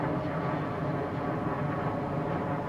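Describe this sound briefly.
TasRail TR-class diesel-electric locomotives hauling a loaded log train, their engines giving a steady drone with several layered tones.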